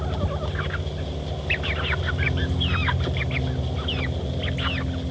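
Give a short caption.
Chickens calling, with many short, quick high notes coming thick and fast, over a steady low hum.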